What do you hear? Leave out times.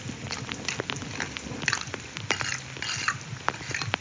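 A steady spattering, crackling patter of water, with many short sharp clicks throughout.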